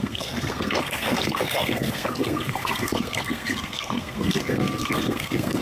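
Small lake waves lapping against a stony shore: a continuous, irregular patter of little splashes.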